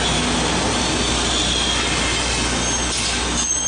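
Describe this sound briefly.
OPP film triangle folding machine running: a steady clatter and hum of motors and turning rollers.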